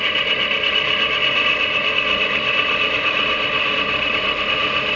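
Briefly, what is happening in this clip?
Benchtop milling machine running.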